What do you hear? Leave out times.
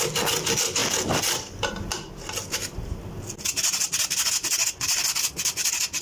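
Raw potato being grated on a small flat metal hand grater: a rapid run of rasping strokes, broken by a couple of short pauses.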